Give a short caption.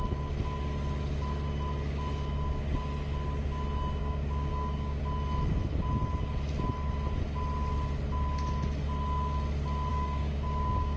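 Warning alarm on a JLG 150HAX boom lift beeping on and off at one steady pitch, over the steady low drone of the lift's engine.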